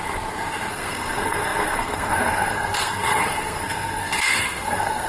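A few sharp, short cracks of airsoft gunfire over near quiet: one right at the start, one about three seconds in and the loudest about four and a half seconds in.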